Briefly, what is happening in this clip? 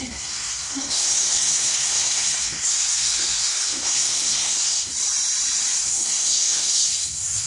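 Narrow-gauge (610 mm) steam locomotive pulling away with its cylinder drain cocks open: loud hissing of steam blowing from the cylinders in pulses with each stroke, fading as the engine moves off.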